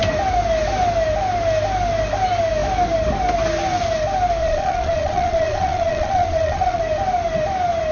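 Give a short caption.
A siren.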